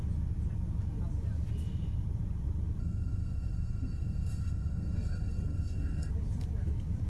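Steady low engine and road rumble heard from inside a slowly moving vehicle.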